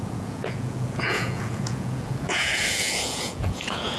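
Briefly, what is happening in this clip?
A person breathing hard while stretching.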